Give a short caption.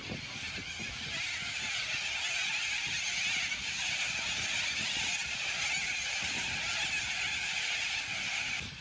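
A huge flock of white cockatoos screeching all at once.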